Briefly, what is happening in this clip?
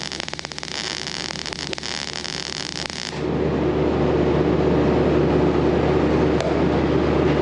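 MIG welding arc crackling from a Miller CP300 with an S-22A wire feeder, set to about 18 volts and 150 inches per minute, running one continuous bead on 20-gauge sheet metal.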